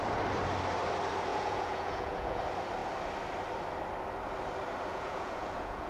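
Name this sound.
diesel train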